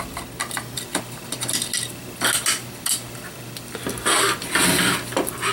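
Scattered light clicks and taps of a screwdriver and hard plastic parts as the pistol grip of a DBoys M4 CQBR SD airsoft rifle is unscrewed and worked off the lower receiver, with a short scraping rustle about four seconds in.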